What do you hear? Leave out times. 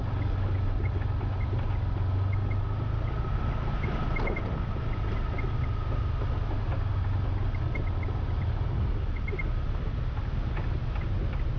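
Small motorbike engine running steadily, mixed with wind rumble on the microphone as it rides.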